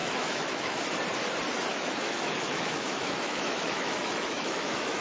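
Floodwater rushing fast along the track bed of a flooded subway tunnel: a loud, steady rush of water.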